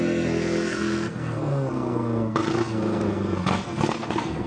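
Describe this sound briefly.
Car engine running steadily, heard from close by inside a car.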